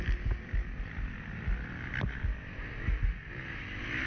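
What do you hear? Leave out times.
Motocross dirt bike engine revving up and falling back repeatedly as it is ridden, heard from an on-board action camera. Under it runs a dense, rough low rumble with many small knocks.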